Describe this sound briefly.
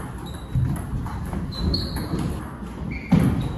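Table tennis ball being hit back and forth by rackets and bouncing on the table in a defensive rally. Each hit is a sharp click that echoes in a large hall.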